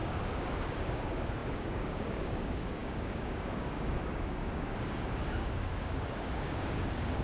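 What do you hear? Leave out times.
Ocean surf washing onto the beach, with wind buffeting the microphone; a steady, continuous rush of noise with a heavy low rumble.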